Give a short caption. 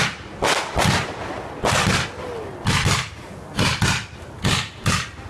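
Fireworks going off: a rapid, irregular string of about a dozen sharp bangs, each trailing a short echo.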